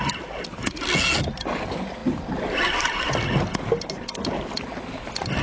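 Penn spinning reel being cranked to bring in a hooked fish: a recurring whirring of the reel's gears that comes and goes, with scattered clicks.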